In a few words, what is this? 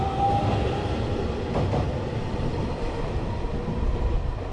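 train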